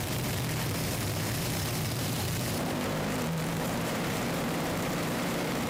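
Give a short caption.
Construction machinery noise, deliberately blown out: a loud, heavily distorted, steady engine drone.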